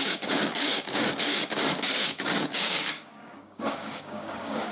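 Manual pull-cord food chopper being pulled over and over, about three pulls a second, its blades whirring through onions, green onions and garlic. The pulling stops about three seconds in, followed by quieter handling of the chopper.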